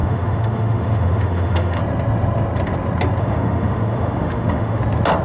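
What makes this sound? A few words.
wrench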